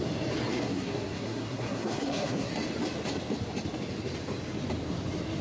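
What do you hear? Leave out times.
Intermodal freight cars loaded with containers rolling past: a steady rumble of steel wheels on rail that swells and eases.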